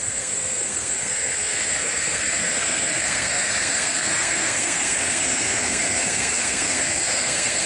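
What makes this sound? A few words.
creek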